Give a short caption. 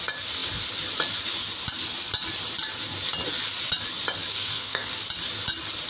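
Minced meat sizzling in hot oil in a wok, with a spatula scraping and clicking against the pan as it is stir-fried. The sizzle is a steady hiss, and the spatula strokes come irregularly throughout.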